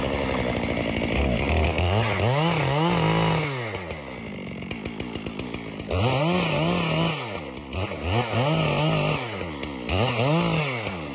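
Chainsaw cutting up slash branches, revving up and falling back several times, with a quieter stretch at idle about four to six seconds in.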